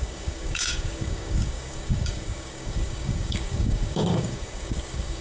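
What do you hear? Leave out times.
Parts of an angle grinder cutting stand being handled and fitted together.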